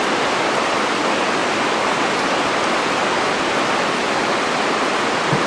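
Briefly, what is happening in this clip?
Steady rush of fast-flowing river water at Shirahige Falls, an even hiss with no change in level.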